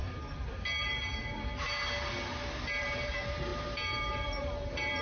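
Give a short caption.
Walt Disney World Railroad Baldwin steam locomotive Lilly Belle rolling slowly into a station with a low rumble.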